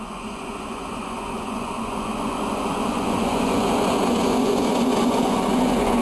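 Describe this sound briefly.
Red DB class V100 diesel-hydraulic locomotive running light.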